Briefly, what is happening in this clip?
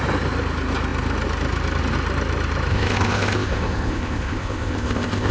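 HMT 3511 tractor's diesel engine running steadily under load, pulling a 7-foot Punni super seeder whose rotor churns through paddy stubble.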